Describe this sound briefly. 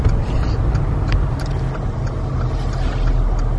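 Steady low rumble of a car's engine and road noise heard from inside the cabin while driving slowly, with a few faint ticks.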